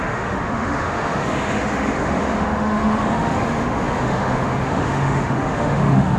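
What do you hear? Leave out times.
Road traffic on a multi-lane street passing close by.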